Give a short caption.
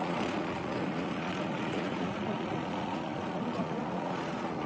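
Diesel engines running steadily: a Mahindra Arjun 555 DI tractor's four-cylinder diesel idling close by while a JCB 3DX backhoe loader works beside it. A few short knocks.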